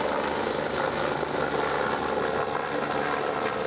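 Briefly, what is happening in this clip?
Twin-turbine BK 117 air-ambulance helicopter taking off and flying over, its rotor and turbines running loud and steady.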